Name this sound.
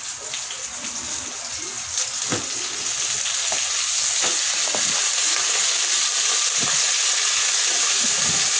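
frying food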